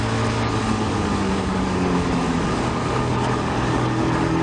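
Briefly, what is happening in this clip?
Onboard sound of a Caterham 270R's 1.6-litre Ford Sigma four-cylinder engine at racing speed.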